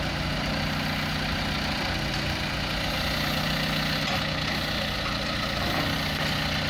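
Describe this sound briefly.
John Deere 410L backhoe loader's diesel engine running steadily while the backhoe boom and dipper are worked hydraulically. There are a few brief louder bursts.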